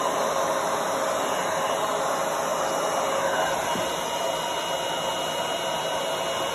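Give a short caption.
Handheld blow dryer with a narrow concentrator nozzle running on high, a steady rushing of air with a faint motor whine.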